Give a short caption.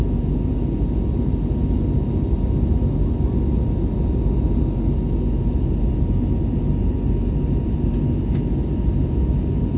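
Inside an airliner cabin in flight: a steady low rumble of the engines and rushing air, with a thin steady whine above it.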